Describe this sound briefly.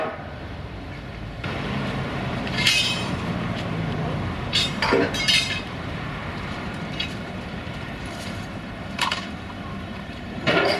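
Steel trailer parts clanking and clinking as a low-loader trailer is dismantled: sharp metallic strikes at irregular intervals.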